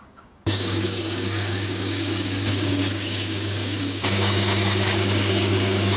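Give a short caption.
Wood lathe running while sandpaper is held against a spinning wooden handle.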